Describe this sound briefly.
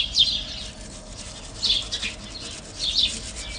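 Small wire brush scrubbing caked dirt off a car's suspension height sensor and its mounting, rapid scratchy strokes in short runs with brief pauses between them.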